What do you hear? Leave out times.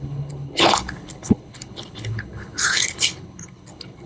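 Handling a Kinder Surprise toy: sharp plastic clicks from the yellow toy capsule early on.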